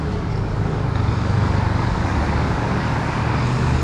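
Road traffic with a steady low engine rumble that grows a little louder about a second in.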